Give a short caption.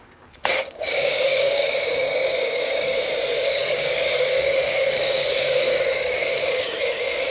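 Foam cannon spraying car-wash foam.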